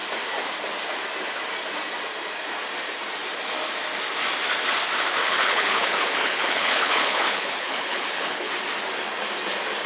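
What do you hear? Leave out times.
Covered grain hopper cars of a freight train rolling past close by: a steady rumble of steel wheels on rail, with rapid clicking as wheels cross rail joints.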